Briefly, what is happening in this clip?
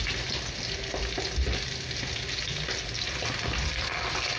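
Sole frying in oil in a frying pan, a steady faint sizzle.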